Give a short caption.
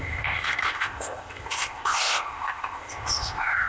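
Scattered light clicks and a brief rustle of hands handling the LED TV's plastic backlight reflector sheet and its support pins, over a low steady hum. Several short high chirps, falling in pitch, sound in the background.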